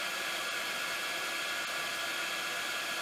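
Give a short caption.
Handheld craft heat gun blowing steadily as it melts embossing powder on stamped cardstock.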